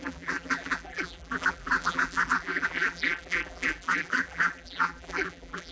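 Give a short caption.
A flock of farmyard ducks and geese calling.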